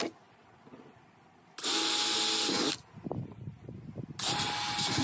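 Cordless drill drilling into an old gas tank, run in three short bursts with a steady motor whine, each about a second long. Light crackling sounds fall between the second and third bursts.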